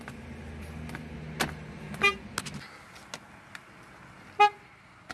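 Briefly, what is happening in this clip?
Weak car horns pressed from inside the cabin: a Chevrolet's horn.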